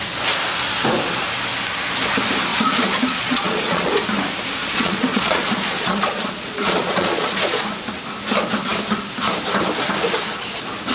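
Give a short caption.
Sliced onions and vegetables sizzling in a hot wok while a metal ladle stirs and scrapes them around the pan, with frequent clicks and knocks of the ladle against the pan over the steady sizzle.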